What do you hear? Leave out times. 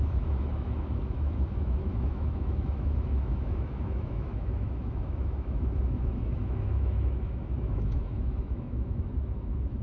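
Steady low rumble of road and tyre noise from a car cruising at freeway speed, heard from inside the cabin.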